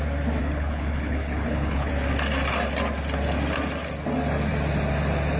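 Diesel engine of a heavy compactor-type dozer with spiked steel wheels running steadily as it rolls over a wrecked ATV. A few sharp cracks and crunches of the ATV breaking come around two and a half seconds in and again near the end, and the engine grows louder about four seconds in.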